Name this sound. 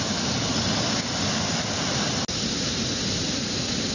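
stream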